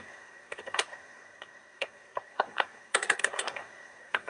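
Typing on a computer keyboard: scattered keystrokes, with a quick run of several keys about three seconds in.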